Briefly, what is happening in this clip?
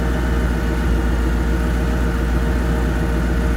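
Ford Mustang GT's V8 engine idling steadily with a low rumble.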